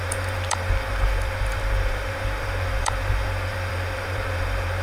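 Two sharp computer mouse clicks, about two and a half seconds apart, over a faint low hum in an otherwise near-silent room.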